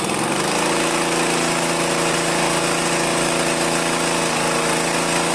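Small petrol engine of a portable high-pressure breathing-air compressor pull-started: it catches at once, climbs in pitch for about a second, then runs steadily below full throttle.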